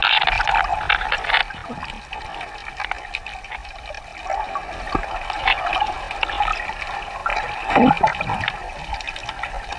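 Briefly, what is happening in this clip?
Water sloshing and bubbling around a snorkeler's camera, with many scattered small clicks and a few louder splashy bursts.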